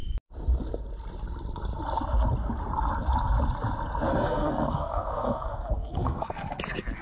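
Muffled underwater gurgling and churning of a child kicking and swimming through a swimming pool, heard with the microphone below the surface. Near the end it changes to water splashing above the surface.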